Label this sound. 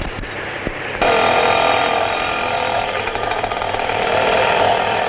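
motorcycle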